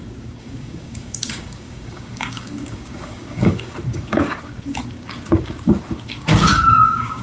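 French bulldog licking and mouthing small apple pieces: quiet at first, then from about halfway a run of sharp mouth smacks and clicks, loudest just before the end.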